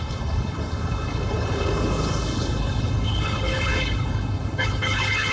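Road traffic running steadily, with a vehicle horn sounding twice in the second half: a blast of about a second, then a louder one.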